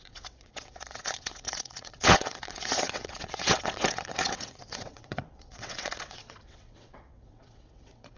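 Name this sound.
card pack wrapper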